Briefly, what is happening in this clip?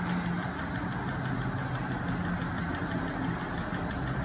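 Homemade magnet-engine rig running steadily: a small 12 V electric motor turning a 5 kg flywheel and magnet-carrying crank arms, giving an even mechanical whir with a fast, regular ticking.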